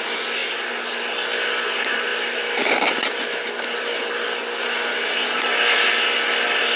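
Fishing boat's diesel engine running steadily as it gets under way, a hum with a hiss over it. A sharp click about one and a half seconds in and a short, loud clatter of knocks about a second later.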